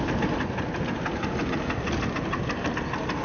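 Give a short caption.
Antique engine running steadily, a dense fast chugging with many quick, even clicks.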